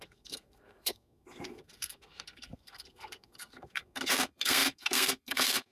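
Light metal clicks and scrapes as steel washers and nuts are fitted by hand onto the jig's studs, then a cordless brushless impact driver runs in four short bursts from about three and a half seconds in, tightening the nuts down onto the steel plates.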